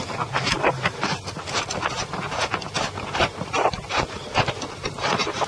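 Irregular light clicks and knocks, handling noise as the camera is moved and set up on a tripod.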